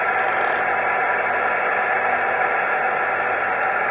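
Yaesu FT-857D transceiver on 70 MHz upper sideband, receiving an empty channel: a steady hiss of band static from its speaker, narrowed to the sideband filter's voice range.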